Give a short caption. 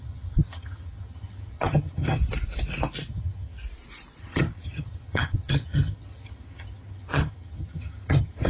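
Dry twigs and brush snapping and crackling in irregular sharp clicks.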